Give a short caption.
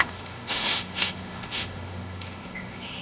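Rope and climbing gear being handled against a tree trunk: a few short scrapes and clicks as a lineman's rope is passed around the bark and clipped, over a low steady hum.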